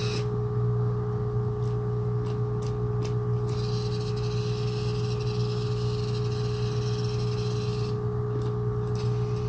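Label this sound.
searchlight motor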